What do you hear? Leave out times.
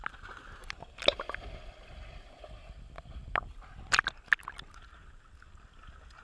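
Pool water sloshing and splashing around the camera as a dog swims past, muffled by the camera's waterproof housing, with several sharp knocks.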